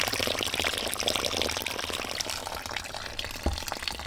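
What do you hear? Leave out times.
Water pouring and splashing in two long stretches, with quieter handling sounds before them.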